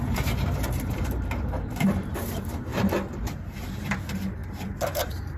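Handling noise of wiring being tucked into a truck bed's plastic side panel: light rubbing and scraping with a few soft knocks and clicks of plastic, over a steady low hum.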